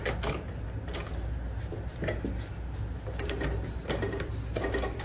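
Vintage Cornely L chainstitch embroidery machine working slowly through thick fuzzy yarn, with faint, irregular clicks and ticks over a low hum. The machine is not running smoothly.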